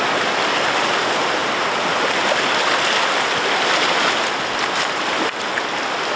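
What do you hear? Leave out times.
Fast-flowing river water rushing steadily over rocks and riffles.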